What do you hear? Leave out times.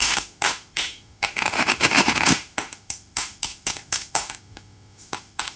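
Small pink plastic toy hairbrushes being handled: a string of light plastic clicks and taps.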